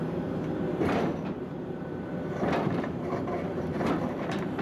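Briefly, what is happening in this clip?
Hydraulic excavator running under load as its ripper tooth digs into and prises apart blasted granite. Irregular knocks and grinding scrapes come as rock blocks shift and strike one another over the engine drone.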